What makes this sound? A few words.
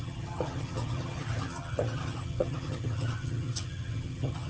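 drawing on paper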